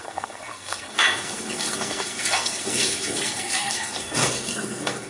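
Tamarind water being poured from a plastic container into a pot of simmering curry, with two sharp knocks against the aluminium pot, about a second in and again near the end.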